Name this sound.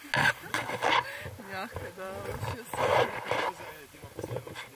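wind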